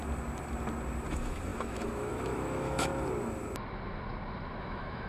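Engine and road rumble inside a moving car, recorded through a dashcam microphone. The sound changes abruptly about three and a half seconds in to another car's in-cabin rumble.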